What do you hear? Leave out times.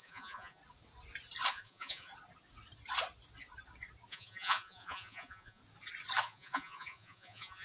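Steady high-pitched drone of insects in a mangrove forest.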